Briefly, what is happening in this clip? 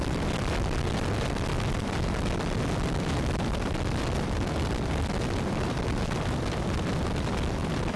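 Loud, steady wind rush on the microphone mixed with the engine noise of a Honda CB400 motorcycle cruising at highway speed.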